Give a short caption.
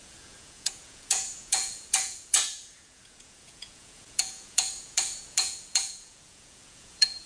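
Large ratcheting combination wrench clicking on the big nut of a hydraulic floor jack's pump block clamped in a vise.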